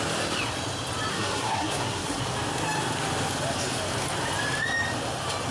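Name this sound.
voices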